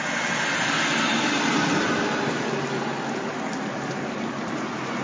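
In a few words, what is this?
truck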